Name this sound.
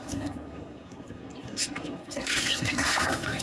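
water splash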